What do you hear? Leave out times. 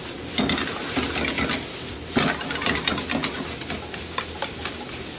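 Egg fried rice frying in a carbon-steel wok.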